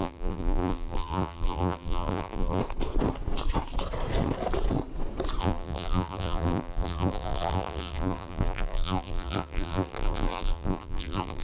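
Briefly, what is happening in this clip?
Ice coated in matcha powder being bitten and crunched in the mouth, close to the microphone: a dense, irregular run of crisp cracks and crunches as the ice is chewed.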